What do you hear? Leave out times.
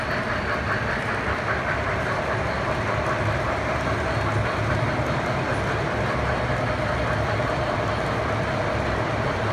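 O scale model trains running on the layout's track: a steady running sound of wheels and motors, with faint regular clicking.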